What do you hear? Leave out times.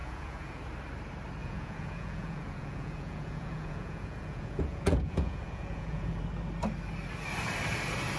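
The supercharged 5.4-litre V8 of a 2000 Ford F-150 SVT Lightning idling with a steady low hum.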